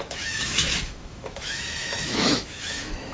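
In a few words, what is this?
toy car motor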